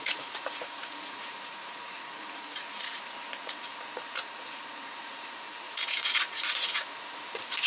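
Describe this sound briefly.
Laser-cut wooden panels of a small box being pulled apart and handled on a tabletop: a flurry of light wooden clicks and knocks, a few scattered taps.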